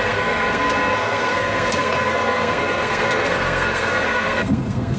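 Horizon H2000 2 kW hydrogen fuel cell system running, a steady whine of several high tones over a hiss. It cuts off abruptly near the end.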